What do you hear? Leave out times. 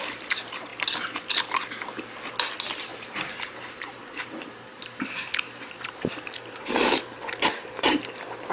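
Close-up eating sounds of jjajangmyeon: wooden chopsticks working the noodles in black bean sauce against the bowl, with chewing. Many short clicks and smacks.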